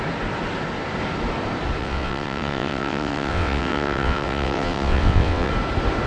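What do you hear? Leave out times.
American Airlines Boeing 777-200's twin jet engines on final approach to land.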